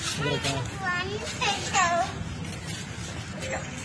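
A small child's high voice calling out in short gliding cries, over adult chatter.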